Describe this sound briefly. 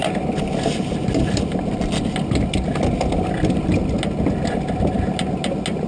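Scattered clicks and knocks of fishing tackle being handled aboard a small open boat, over steady low background noise.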